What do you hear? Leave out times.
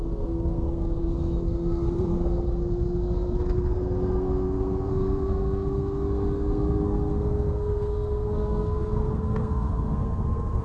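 Honda CBX750 cafe racer's inline-four engine heard from the rider's seat, pulling along with its pitch slowly climbing.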